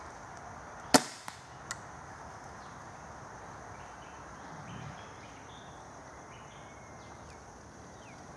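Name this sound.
elephant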